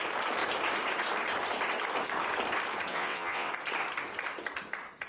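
Audience applauding, a dense sustained clapping that thins out over the last couple of seconds and dies away into a few last single claps.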